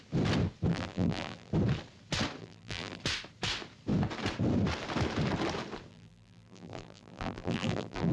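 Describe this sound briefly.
Dubbed punch-and-kick impact effects of a kung fu film fight.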